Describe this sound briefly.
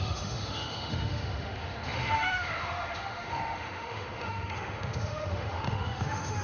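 A basketball bouncing on a hardwood gym floor during play, with players' and spectators' voices echoing through a large hall.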